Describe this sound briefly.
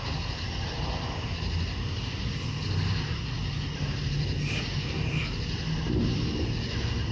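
Night insects chirring steadily.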